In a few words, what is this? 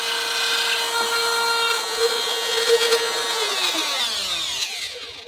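rotary cutter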